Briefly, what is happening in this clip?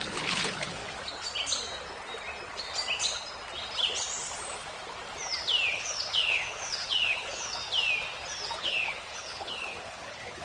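Steady trickle of water with birds chirping.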